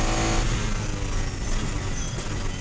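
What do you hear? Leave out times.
Mosler MT900 race car's V8, heard from inside the cockpit at racing speed, revving hard up through the gears. The pitch climbs and drops back at each gear change, with stretches of falling revs under braking.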